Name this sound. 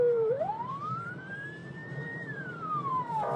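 siren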